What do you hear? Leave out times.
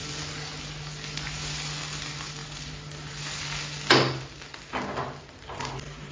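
Chopped garlic and oyster sauce sizzling in hot oil in a nonstick frying pan while being stirred with a wooden spatula.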